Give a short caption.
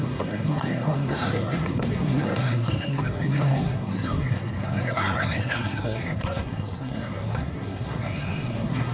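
Volleyball being played.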